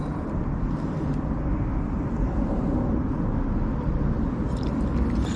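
Steady low background rumble, with a few faint short clicks near the end.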